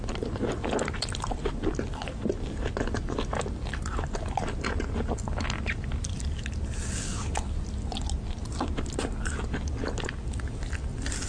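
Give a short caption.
Close-miked biting and chewing of a chocolate ice cream bar with a crunchy crumb coating: dense, irregular crackling crunches all the way through.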